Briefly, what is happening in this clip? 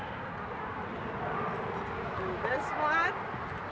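Knife cutting jicama into chunks on a cutting board.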